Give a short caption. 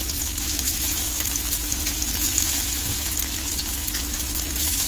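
Tofu-and-ground-beef patties sizzling and crackling in hot oil in a nonstick frying pan, with a few sharp clicks of a spatula against the pan.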